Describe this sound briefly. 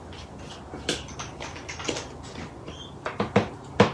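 Light scattered taps and clicks of a rubber stamp and card being handled while lining up a stamp.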